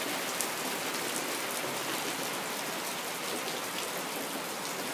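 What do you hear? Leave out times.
Steady rain falling.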